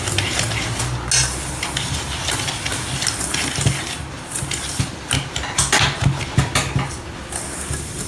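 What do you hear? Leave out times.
Wire whisk stirring dry flour and sugar in a stainless steel bowl, with quick, irregular ticks and scrapes as the wires strike the side of the bowl.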